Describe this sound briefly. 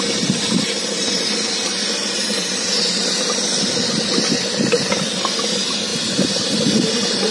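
Steady hiss of steam from a clay handi of mutton curry, freshly unsealed after 40 minutes' cooking and still steaming hot.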